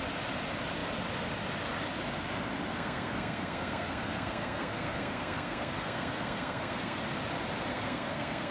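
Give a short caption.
High Falls of the Pigeon River, Minnesota's highest waterfall, pouring into its rock gorge. Its water makes a loud, steady, unbroken rush.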